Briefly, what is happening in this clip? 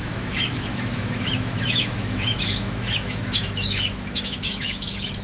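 A flock of budgerigars chirping and chattering in quick, high calls.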